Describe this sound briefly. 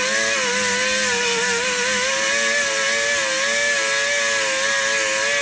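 Ingersoll Rand air die grinder running at speed with a 3M Roloc bristle disc scrubbing paint and rust off sheet steel: a steady high whine over a hiss. The pitch sags and wavers as the disc is pressed into the metal.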